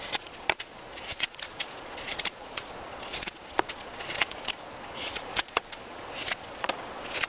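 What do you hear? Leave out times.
Blind Horse Knives Pathfinder's Scandi-ground O1 carbon-steel blade shaving curls down a wooden stick to make a feather stick.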